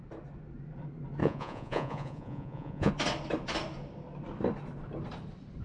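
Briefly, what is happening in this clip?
Mountain coaster car running down its metal tube track.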